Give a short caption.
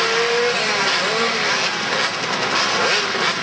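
Several small pit bike engines running and revving in an indoor arena, with many overlapping rises and falls in pitch.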